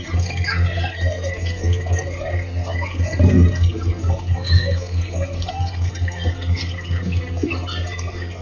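A riverboat's engine running steadily underway: a low, even throb that pulses several times a second, swelling briefly about three seconds in.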